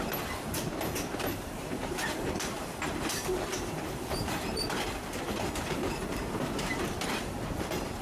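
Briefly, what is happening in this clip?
Railroad car rolling along the track, heard from aboard the moving train: a steady low rumble with frequent irregular clicks and knocks from the wheels over the rails.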